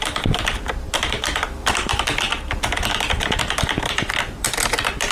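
Typing on a Logitech G613 wireless mechanical keyboard with Romer-G tactile switches: a quick, dense run of key clicks with a few brief pauses.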